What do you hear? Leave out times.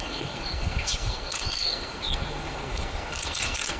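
A few sharp camera shutter clicks.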